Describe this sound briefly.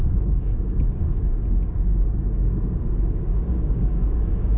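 Car driving.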